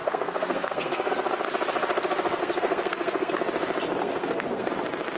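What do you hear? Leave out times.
A helicopter's steady, fast-pulsing rotor thrum, with several sharp pops of pickleball paddles hitting the plastic ball during a rally.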